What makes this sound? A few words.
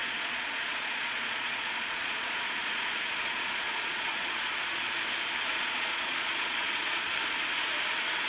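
waterfall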